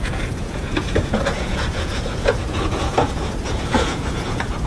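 Cardboard packaging handled by hand: irregular rustles and light knocks and taps, the sharpest a little past three seconds in.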